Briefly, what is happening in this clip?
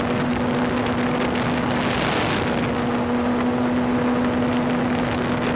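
Yamaha snowmobile engine converted for a gyroplane, running at steady power: a steady drone under a heavy rush of air noise.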